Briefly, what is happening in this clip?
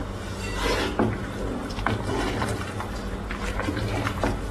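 Wooden spoon stirring broth in a cooking pot as chicken bouillon cubes dissolve: liquid swishing and sloshing, with scattered light taps of the spoon against the pot, over a steady low hum.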